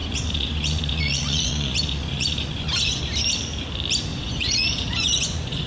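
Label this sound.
duckling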